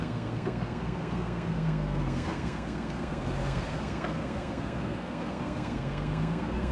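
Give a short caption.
A JCB 3DX backhoe loader's diesel engine runs steadily under load.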